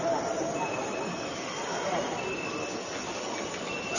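A steady, high-pitched chorus of insects droning in the forest, with a few faint short whistled tones over it.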